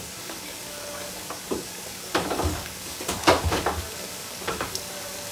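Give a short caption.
Sliced onions frying gently in oil in a nonstick pot over low heat, caramelizing.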